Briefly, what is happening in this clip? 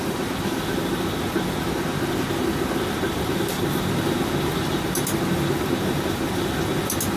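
Scattered keyboard and mouse clicks.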